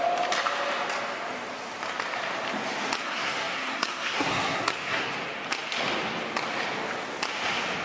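Ice hockey play: skates scraping on the ice and many sharp, irregular clacks of sticks and puck against sticks, boards and glass.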